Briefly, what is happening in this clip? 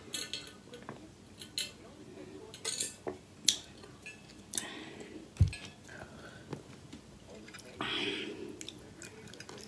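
Close-miked drinking from a Coldest Water insulated bottle: scattered swallows and mouth clicks.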